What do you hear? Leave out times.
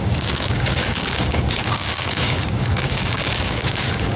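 Clear plastic bag crinkling in several irregular bouts as it is handled and opened.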